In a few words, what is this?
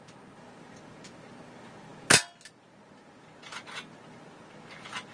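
air pistol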